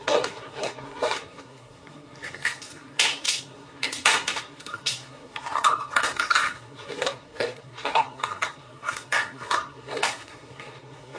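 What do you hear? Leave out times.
Brittle roasted clay crunching and cracking close to the microphone.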